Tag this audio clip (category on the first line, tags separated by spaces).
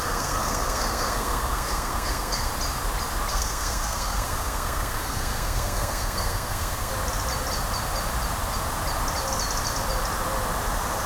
Soundscapes > Nature
nature field-recording natural-soundscape alice-holt-forest soundscape phenological-recording meadow raspberry-pi